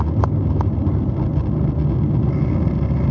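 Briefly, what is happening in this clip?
Steady rumble of bicycle tyres rolling down a dirt road, mixed with wind noise on a bike-mounted microphone, with small scattered ticks and rattles.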